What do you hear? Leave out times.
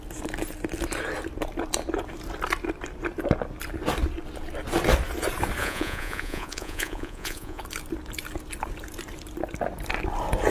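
Close-up wet eating sounds from sauce-soaked pork: chewing, lip smacking and sucking at the meat in a steady run of small clicks. Louder wet sucking bursts come a few times. A faint steady hum lies underneath.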